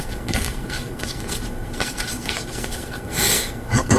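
Oracle card being drawn and laid down on a burlap-covered table: a faint tap at the start, a short papery swish about three and a half seconds in, then a few taps and a soft thump near the end as the card is set on the spread.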